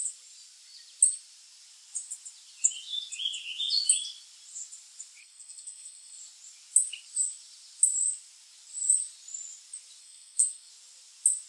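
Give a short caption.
Chickadees calling.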